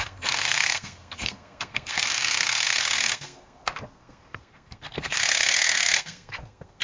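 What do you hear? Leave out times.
Metal clicks and clanks of a two-piece hook coil spring compressor being fitted and handled on a car shock absorber's coil spring. There are four short bursts of a power tool.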